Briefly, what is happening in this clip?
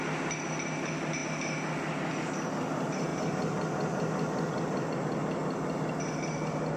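Napkin paper folding machine running steadily: a constant mechanical hum with a strong low tone.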